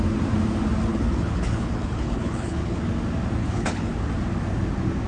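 Street traffic: motor vehicles running close by, a steady low engine rumble and hum, with a short sharp click about four seconds in.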